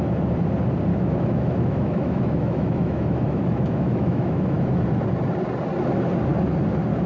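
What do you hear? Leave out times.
Steady cabin noise of a Boeing 737-900 in flight, heard from a window seat by the wing: the even rush of air over the fuselage mixed with the drone of its CFM56 turbofan engines.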